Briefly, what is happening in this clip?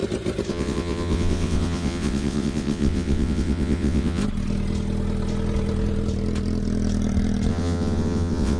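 A motorcycle engine in a homemade go-kart starts on its electric starter and catches at once.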